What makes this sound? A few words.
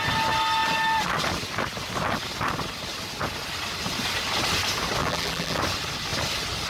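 train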